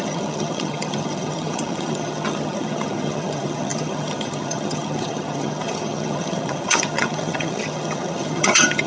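Light clicks and knocks of a 12AX7 preamp tube being worked out of its socket in an Aguilar DB751 amp by gloved hands, the loudest knock about eight seconds in, over a steady low background noise.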